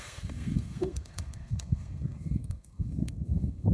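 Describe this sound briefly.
Handling noise from a tablet held by someone spinning around: irregular rubbing, bumps and footfalls, with a few short breaths or vocal sounds.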